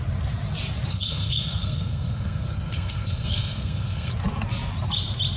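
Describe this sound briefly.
A bird chirping over and over.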